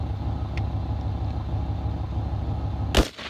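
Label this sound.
rifle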